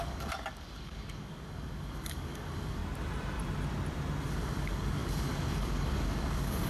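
Steady low background rumble that grows slightly louder, with a few sharp light clicks about half a second to half a second in from small metal diesel-injector parts being handled.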